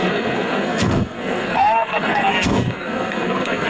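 Crowd of spectators chattering at an outdoor match. There are two heavy thumps, one about a second in and the other near three seconds in, and a short pitched call in between.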